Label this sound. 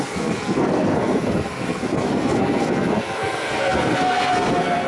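train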